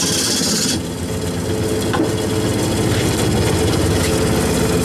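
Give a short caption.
Wood lathe spinning a large wooden blank while a turning gouge cuts into it: a steady rasping hiss of the cut over the hum of the lathe.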